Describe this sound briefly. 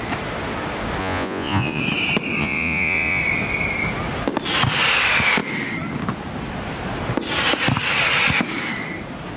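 Fireworks display firing continuously: a dense run of bangs and crackling.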